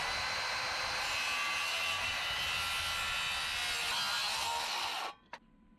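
Makita dual-battery cordless circular saw spinning up and cutting through an engineered-wood fascia board, loud and steady, then stopping abruptly about five seconds in, with a short click just after.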